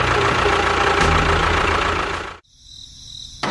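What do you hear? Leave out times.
Small electric motor of a DIY model tractor running with a steady hum.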